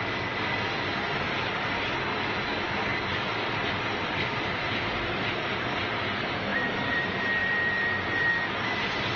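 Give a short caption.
Laser cutting machine and its feeding equipment running.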